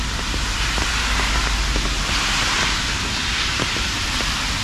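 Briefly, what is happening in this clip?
Steady rain falling: a continuous hiss, with a low rumble underneath.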